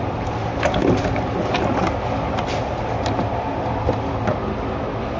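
Gear being handled on a shooting bench: one sharp knock about a second in, then a few lighter clicks, over a steady low hum.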